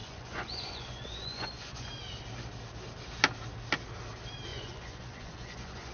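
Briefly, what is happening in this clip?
Steel wool rubbed back and forth over the steel plate of an E.C. Atkins handsaw with metal polish, scrubbing off leftover rust and corrosion. The rubbing is faint and steady.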